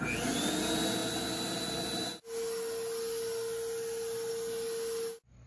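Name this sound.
leaf blower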